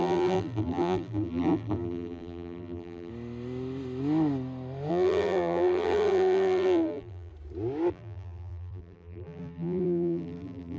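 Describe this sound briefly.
2022 Can-Am Maverick X3's turbocharged three-cylinder engine through a Yoshimura aftermarket exhaust.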